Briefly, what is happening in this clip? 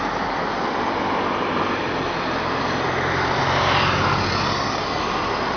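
A freight train's diesel locomotive pulling away under power.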